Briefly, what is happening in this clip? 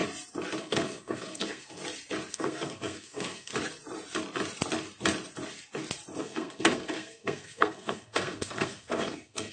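Wooden spatula stirring pearl millet and coriander seeds as they dry-roast in a metal pan: quick scraping strokes and small seeds rattling against the metal.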